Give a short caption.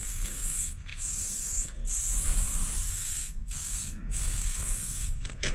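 Aerosol spray-paint can hissing as white outline lines are sprayed.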